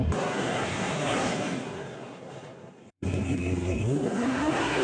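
Car engines accelerating in two short clips: a steady engine note, an abrupt cut to silence about three seconds in, then an engine revving up with a rising pitch near the end.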